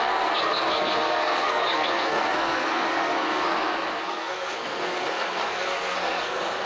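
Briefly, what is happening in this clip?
Radio-controlled model boat under way on open water.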